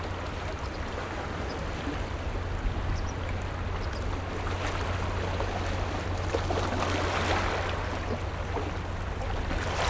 At the beach, Tide, Sound of the waves
Zoom H6 +RODE NT4
福建省, Mainland - Taiwan Border, October 2014